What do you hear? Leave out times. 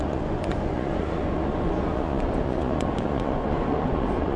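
Steady loud drone of a container ship's machinery, with a hum of several steady tones, echoing in a steel below-deck passageway. Scattered light clicks and knocks of footsteps and hands on steel stairs and rails.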